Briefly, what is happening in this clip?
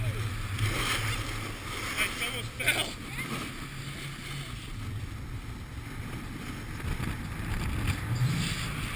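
Wind buffeting the microphone of a moving action camera, over the hiss and scrape of a snowboard sliding and carving on packed snow.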